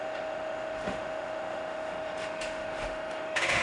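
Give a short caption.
Cordless jigsaw cutting plywood.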